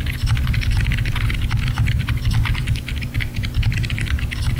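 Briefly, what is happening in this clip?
Continuous typing on a mechanical keyboard with stock Akko Penguin silent tactile switches: faint, muffled key presses.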